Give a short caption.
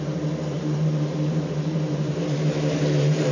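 Ferrari FXX K EVO's V12 engine idling steadily in a garage.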